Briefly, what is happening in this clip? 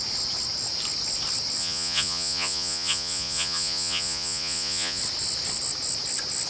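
Forest ambience: a steady high-pitched insect drone throughout, overlaid by repeated trains of very fast, higher pulsing from another insect.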